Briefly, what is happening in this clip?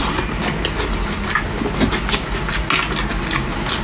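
Close-up eating sounds: chewing and lip smacking on braised pork, with many short sticky clicks as the meat is pulled apart by hand and sauce is spooned over it.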